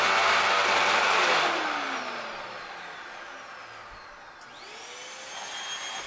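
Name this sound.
vacuum cleaner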